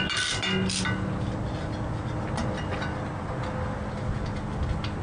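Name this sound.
ratchet wrench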